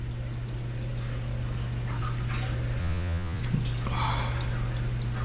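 Reef aquarium pumps and water circulation: a steady low hum with faint trickling and dripping water.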